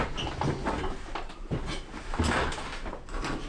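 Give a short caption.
Irregular knocks and clatter.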